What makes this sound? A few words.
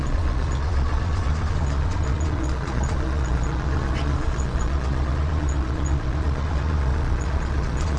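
combine harvester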